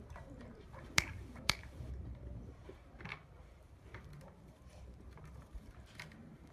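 A pigeon pecking at a concrete floor: a few sharp taps, the two loudest about half a second apart early on, then fainter, scattered ones.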